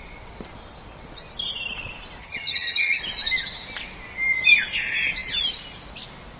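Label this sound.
bird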